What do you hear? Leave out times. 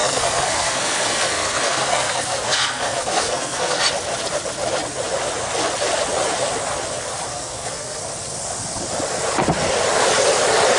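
Garden hose spray nozzle hissing as its water hits vinyl siding, rinsing off a bleach-and-soap house wash. The hiss swells and fades as the spray moves across the wall.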